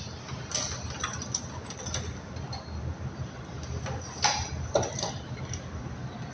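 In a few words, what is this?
wire connector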